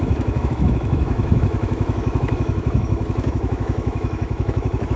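Small motorbike engine idling or ticking over at low speed, a steady even putter.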